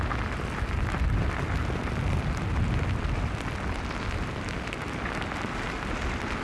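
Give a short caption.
Slabby pahoehoe lava flow front crackling steadily as its cooling crust breaks, with scraping from slabs of crust being dragged along the older cooled flow beneath.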